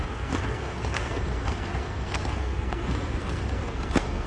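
Quad roller skate wheels rolling on a hard court surface, a steady rolling noise broken by scattered sharp clacks from the skates.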